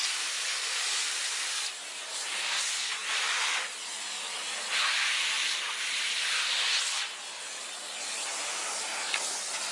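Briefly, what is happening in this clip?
Electrolux Ultra Silencer Green ZUSG3000 canister vacuum cleaner running, a steady rushing hiss of suction and motor.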